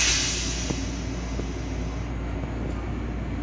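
Railcar toilet flushing: a sudden loud rushing hiss that fades away over about two seconds. Under it runs the moving train's steady low rumble.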